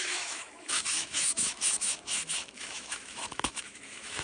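Phone being wiped with cloth, the fabric rubbing right over its microphone in quick scratchy strokes, about four a second, easing off near the end.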